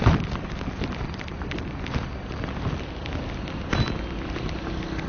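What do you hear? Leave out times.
Wind buffeting the microphone of a moving phone, a loud rumble with crackling gusts.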